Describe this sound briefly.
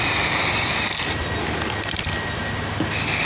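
Aerosol spray-paint can hissing in bursts.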